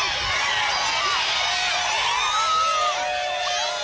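A crowd of fans shouting and cheering at once, many high voices overlapping, with a few long held shouts rising out of it near the end.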